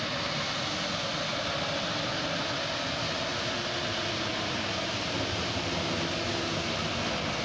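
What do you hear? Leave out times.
Lime spreader truck running as it spreads lime across a plowed field.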